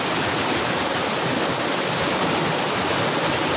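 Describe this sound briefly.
A muddy, swollen river rushing steadily, an even wash of water noise, with a steady high-pitched whine running over it.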